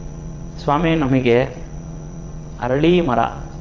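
Steady electrical mains hum with a faint high whine above it, running under the audio, and a man's voice cutting in twice briefly, about a second in and again near three seconds.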